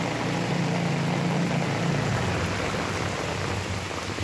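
Heavy rain pouring onto a flooded street, a dense steady hiss of drops hitting the floodwater, with a steady low rumble underneath.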